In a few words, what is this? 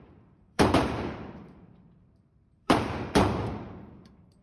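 pistol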